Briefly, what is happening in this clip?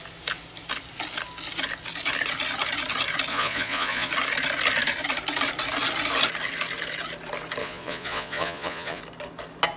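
Wire whisk beating egg yolks and sugar in a glass bowl.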